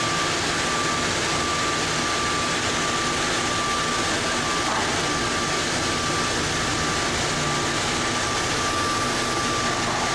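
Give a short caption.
Automated people-mover train running through an underground tunnel, heard from inside the car. A steady roar on its rubber tyres, with a steady high-pitched whine over it.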